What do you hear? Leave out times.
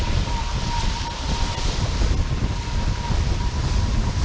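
Wind buffeting the microphone and water rushing past the hulls of an F18 catamaran sailing fast under gennaker.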